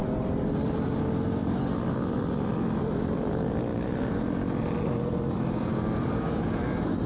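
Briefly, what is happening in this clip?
Motorcycles riding in a group, led by the close sound of a 2017 Kawasaki Z125 Pro's small single-cylinder engine at steady cruising speed, with other bikes' engines mixed in. The engine notes rise and fall gently as the riders roll on and off the throttle.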